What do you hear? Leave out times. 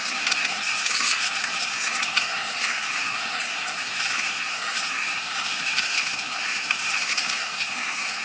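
Mountain bike riding fast down a dirt forest trail, heard through an action camera's case: a steady rush of wind and tyre noise with frequent rattles and clatters as the bike goes over bumps.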